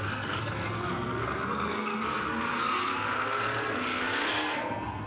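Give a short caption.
Monster truck engine revving hard as the truck drives.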